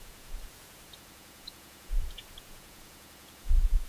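A few faint clicks and soft low thumps of a computer mouse being moved and clicked on a desk while drawing, over a steady hiss.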